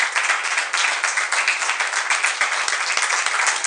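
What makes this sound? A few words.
applause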